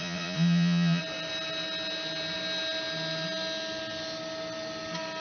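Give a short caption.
Small CNC milling machine carving wood with an end mill: the spindle runs with a steady whine while the lower stepper-motor tones jump between pitches as the axes move along the toolpath.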